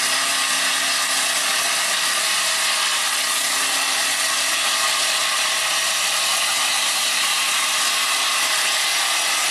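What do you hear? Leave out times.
Honda GX690 V-twin engine on a swing-blade sawmill running steadily while its circular blade cuts a tallowwood hardwood log.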